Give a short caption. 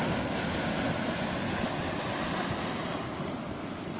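Pacific Ocean surf washing among shoreline rocks.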